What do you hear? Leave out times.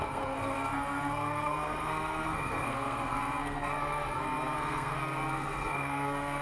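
Mazda 13B rotary race engine heard from inside the cockpit, accelerating hard: its pitch climbs and dips through several quick upshifts.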